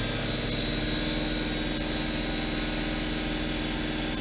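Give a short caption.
Fadal VMC 6030 CNC vertical machining center running a demo program, its spindle turning at about 2,000 rpm: a steady mechanical hum with a high, even whine.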